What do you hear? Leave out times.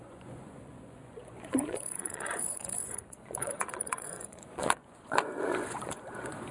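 Small boat on a river while a fish is played on rod and reel: water noise at the hull, with scattered knocks and clicks of the fishing tackle and boat being handled.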